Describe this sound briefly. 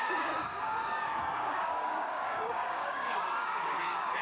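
A large crowd of graduates and spectators cheering and screaming.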